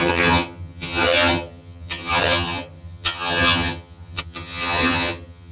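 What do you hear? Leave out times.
Hand files rasping on the steel of an axe head clamped in a vise, working the eye.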